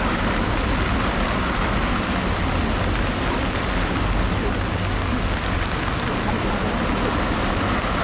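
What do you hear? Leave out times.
Steady wind on the microphone with rain falling: a constant rushing noise with a deep rumble under it.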